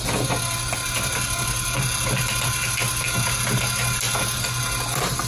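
LEGO EV3 motor running, its plastic gearing drawing a dollar bill into the bill acceptor of a LEGO vending machine: a steady whir with many small clicks, starting just after the bill is fed in. Two sharper, louder clicks come near the end.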